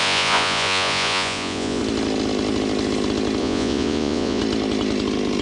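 A felled tree crashing down through branches, loudest at the very start and fading within the first half-second, then a two-stroke chainsaw idling steadily.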